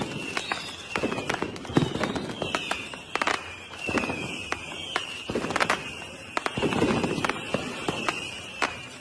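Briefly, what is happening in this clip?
Aerial fireworks bursting: rapid crackling reports and deeper booms, with a high falling chirp repeating through the volley.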